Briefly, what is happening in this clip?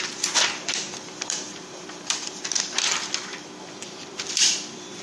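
Thin plastic membrane sheets and plastic parts of a dismantled computer keyboard handled by hand: irregular crinkling and sharp plastic clicks.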